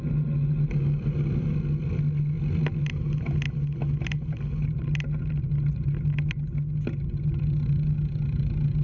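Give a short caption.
Steady, loud drone of a tipper truck's diesel engine, heard from a bicycle riding close behind it, mixed with wind and road rumble on the bike-mounted action camera.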